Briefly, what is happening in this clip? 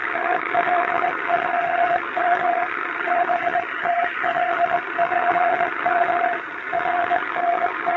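International Morse code sent by hand on a straight telegraph key: a steady mid-pitched tone keyed on and off in dots and dashes, spelling out five-letter practice code groups, over a steady radio hiss.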